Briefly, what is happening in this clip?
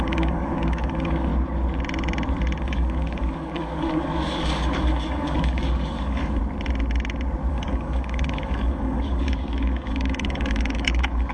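Steady low rumble of wind buffeting and road vibration on a bicycle-mounted camera's microphone while riding, mixed with car traffic.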